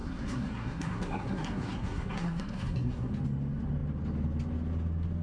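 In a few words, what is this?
bus engine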